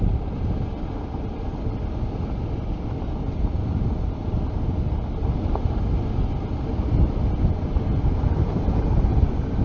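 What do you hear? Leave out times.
Suzuki V-Strom 650 motorcycle riding along a gravel road: its V-twin engine runs under a steady rumble of tyre and wind noise.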